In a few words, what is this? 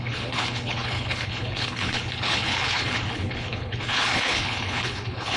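plastic bag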